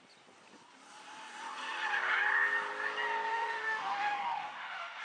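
BMW sedan drifting: its engine held at high revs while the rear tires squeal, the squeal swelling loud about one and a half seconds in and easing off near the end.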